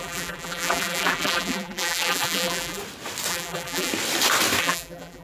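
Plastic courier mailer crinkling and rustling as it is torn open and handled by hand, in a run of irregular crackly rustles that die down near the end.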